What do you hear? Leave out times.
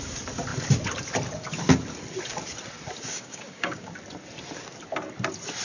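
Irregular knocks and bumps in a small fishing boat, with several short bursts of hiss.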